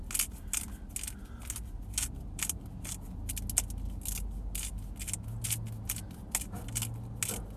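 Salt and pepper grinder being twisted to season a baked potato: a quick, uneven run of crunching clicks.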